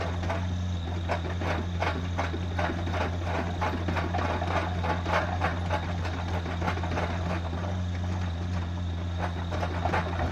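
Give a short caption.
Excavator's diesel engine running with a steady low drone while its tined skeleton bucket is shaken to sift out soil, the bucket and its linkage rattling rapidly.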